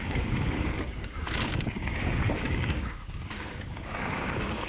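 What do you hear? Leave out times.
Mountain bike riding fast down a gravel and dirt trail: wind buffeting the microphone over steady tyre noise on loose stones, with many small clicks and rattles from the bike.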